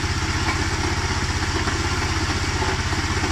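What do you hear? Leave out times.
Small single-cylinder petrol engine driving a homemade band sawmill: it runs fast with the band wheels and blade spinning and a high hiss.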